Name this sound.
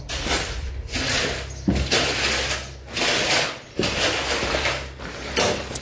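concrete scraping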